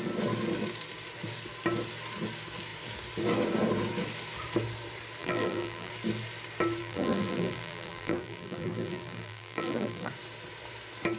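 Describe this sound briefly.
Chopped onions sizzling as they fry and brown in hot oil in a metal pot, stirred with a wooden spoon that scrapes and knocks against the pot at irregular moments.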